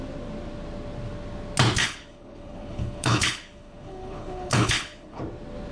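Pneumatic nail gun firing three times, about one and a half seconds apart, each shot a sharp double snap as it drives a nail into the glued oak pallet boards. A faint steady hum runs underneath.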